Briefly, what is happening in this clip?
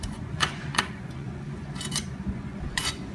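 Scattered light clicks and taps of a screwdriver and small M3 screws against the Wanhao i3 Plus control-box cover as the last screw is undone and the cover is handled, about half a dozen in all, over a faint low hum.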